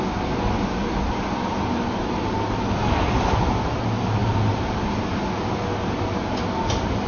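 Tram running along its rails: a steady rumble of wheels on track and running gear, with two short sharp clicks near the end.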